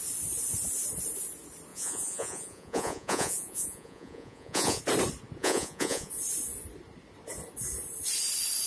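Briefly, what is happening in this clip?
Indian Railways passenger train running along the track, its wheels and coaches rumbling, with ragged gusts of wind hitting the microphone.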